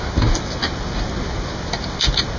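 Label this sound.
screws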